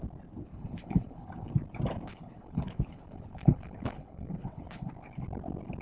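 Inside a car's cabin driving slowly on a rough sandy dirt track: a steady low rumble of engine and tyres, with irregular knocks and thumps as the car jolts over the uneven ground.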